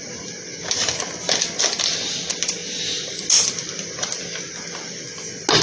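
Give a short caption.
Kitchen clatter of metal pots and utensils.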